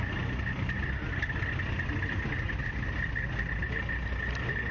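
Truck engine idling with a steady low rumble.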